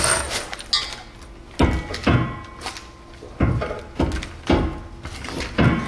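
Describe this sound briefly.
A steel trailer hitch clanking and knocking against the vehicle frame and floor jack as it is lifted and shifted into position.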